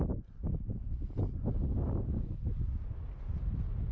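Wind buffeting the microphone: a loud, gusting low rumble that swells and dips unevenly.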